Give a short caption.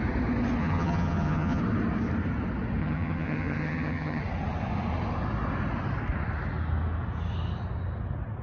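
A car driving past on the road.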